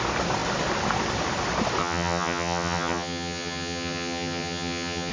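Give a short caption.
Steady rush of flowing stream water, an even hiss.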